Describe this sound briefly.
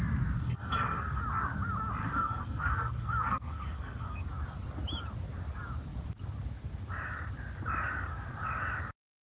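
Crows cawing over and over, several calls overlapping, over a steady low rumble of wind on the microphone.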